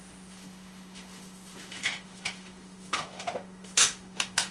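Laptop RAM modules being handled and pressed into their memory slots: a string of small plastic-and-metal clicks and knocks starting about two seconds in, the loudest near the end as a module is pushed down into place. A steady low hum runs underneath.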